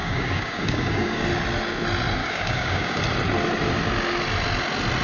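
John Deere 5055E tractor's three-cylinder diesel engine running steadily under load as the tractor pushes its blade through deep mud.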